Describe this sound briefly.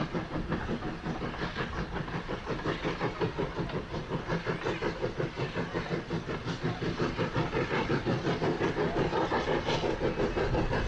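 Hunslet saddle tank steam locomotive hauling a passenger train, its exhaust beating in a rapid, even rhythm. The beats grow louder as the engine draws nearer.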